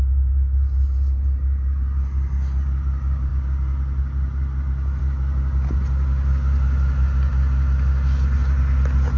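Mercedes-AMG G65's twin-turbo V12 idling, a steady low rumble.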